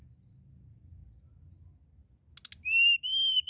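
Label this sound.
flycatcher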